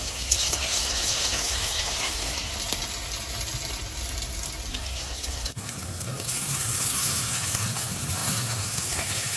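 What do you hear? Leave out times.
Batter-coated chicken pieces deep-frying in hot oil in a steel kadai over a wood fire.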